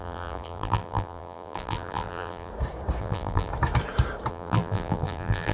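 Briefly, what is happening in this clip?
A screwdriver driving the screws that fasten the sanding pad onto a random orbital sander: scattered small clicks and scrapes of metal on plastic.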